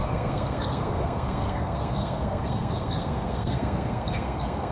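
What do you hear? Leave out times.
Small birds chirping.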